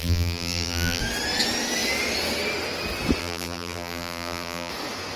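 A motor whine rising steadily in pitch for about two seconds, several tones climbing together, over a steady low rumble. Low thumps come near the start.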